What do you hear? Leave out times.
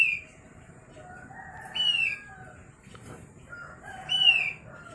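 Caged thick-billed heleia (opior paruh tebal) calling.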